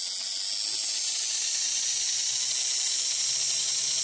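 Small electric motor of a Lima HO-scale 2-8-2 steam locomotive running steadily on test leads clipped straight to its terminals: an even hiss with a faint hum that starts abruptly. It runs freely, showing the motor itself is sound.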